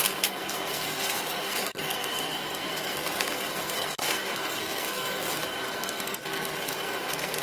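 Steady hum and hiss of the space shuttle cabin's ventilation fans and equipment, with several constant whine tones over it. The sound drops out for a split second four times, about every two seconds.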